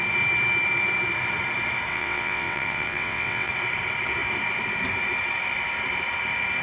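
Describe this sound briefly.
Model railway locomotive running through the yard: a steady high-pitched whine with a low rumble beneath.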